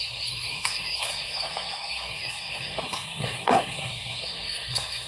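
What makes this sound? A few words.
cricket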